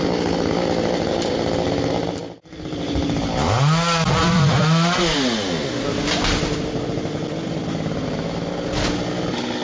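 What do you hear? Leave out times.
Stihl chainsaw running, revving up and dropping back several times between stretches of steadier running.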